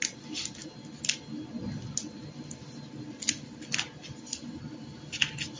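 Soft baked bread bun squeezed by hand, giving a scattered run of faint, short crackles and crinkles over a low steady hum. The sound cuts out just before the end.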